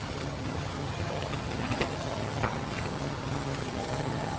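Pork sizzling on a sin dat (mookata) tabletop grill: a steady spattering hiss with a few sharp pops.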